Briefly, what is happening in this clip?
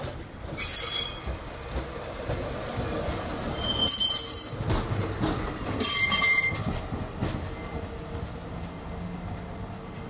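Vintage tram and its trailer passing close by on curved street track.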